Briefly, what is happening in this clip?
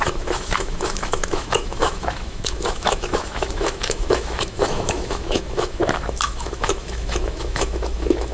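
Close-miked eating sounds: crunchy bites and wet chewing of cabbage kimchi and chewy rice-cake tteokbokki in black-bean sauce, a steady run of small clicks and smacks.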